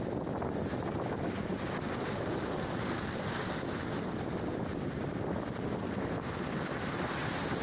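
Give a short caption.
Sea waves breaking and foam washing up the shore, with wind buffeting the microphone; a steady, dense rush with no clear pauses between waves.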